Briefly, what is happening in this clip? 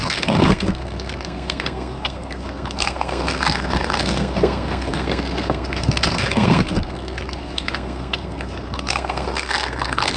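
Close-up crunching and cracking of crisp fuchka (pani puri) shells, chewed in the mouth and broken open by fingertips. The crunches are dense and irregular, with a few sharper louder cracks.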